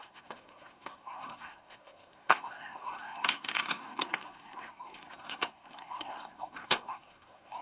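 Sheet-metal parts of a TV's control-box housing being handled and fitted together: scattered clicks and light metallic knocks, with two sharp knocks about two and a half and six and a half seconds in and a busy patch of handling noise around three and a half seconds in.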